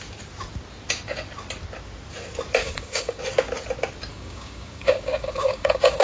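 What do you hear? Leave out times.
Long screwdriver turning and tightening the screws of a polished motorcycle sprocket cover on a Kawasaki Z1 engine.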